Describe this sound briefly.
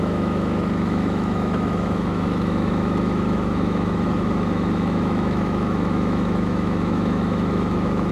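Westinghouse iGen4500 inverter generator's gas engine idling smoothly in efficiency mode, holding a steady pitch.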